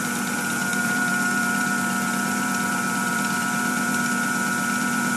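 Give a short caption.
Belt-driven crankshaft balancing machine spinning a 454 big block Chevy crankshaft with bob weights fitted, to read its imbalance. It makes a steady electric whine and hum.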